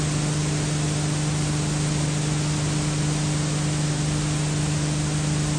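Steady hiss with a constant low electrical hum and nothing else: the noise floor of an old silent home movie's transfer.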